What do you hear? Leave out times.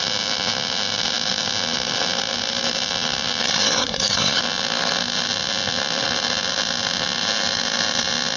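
Electric welding arc running in one long continuous bead on a steel dump-truck bed: a steady hiss with a faint buzz, unbroken throughout.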